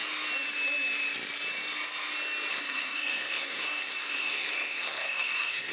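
Electric hand mixer running steadily with a high motor whine, its beaters creaming margarine in a plastic bowl.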